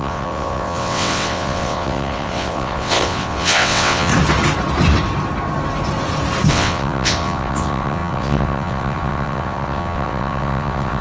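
Steady hum inside a train carriage with a faint whine, broken by four clunks and knocks of doors or fittings, the two loudest about three and a half and four and a half seconds in.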